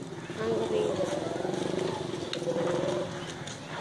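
Indistinct voices of people talking quietly in the background, with a single sharp click about two and a half seconds in.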